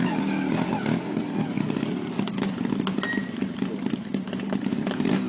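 Trials motorcycle engine running with uneven throttle blips as the bike climbs over rock steps, with frequent sharp knocks and clatter of the bike against the rocks.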